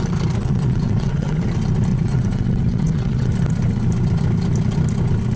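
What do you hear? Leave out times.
Mercury tiller outboard motor idling steadily, a low even hum with no change in speed.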